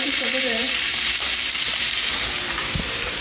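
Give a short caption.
Diced ham sizzling as it fries in a nonstick frying pan.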